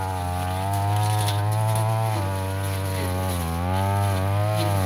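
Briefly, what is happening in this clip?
Backpack brush cutter engine running hard, its pitch wavering up and down as the blade swings through dense ferns, with a sharp tick now and then.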